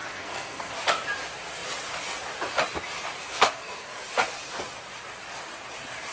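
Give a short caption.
LNER A4 Pacific steam locomotive Union of South Africa with a steady hiss of steam.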